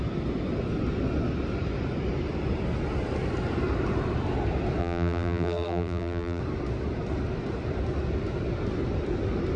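Steady outdoor traffic and street noise, with a short falling tone about five and a half seconds in.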